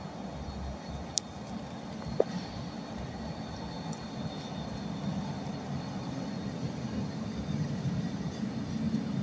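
TransPennine Express Class 397 electric multiple unit approaching along the platform, a low rumble growing steadily louder. Two sharp clicks come about one and two seconds in.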